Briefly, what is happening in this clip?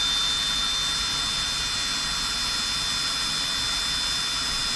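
Aircraft turbine engines running at low power while the plane taxis after landing, heard from inside the cockpit. It is a steady high whine with several tones over a low rumble, and it does not change.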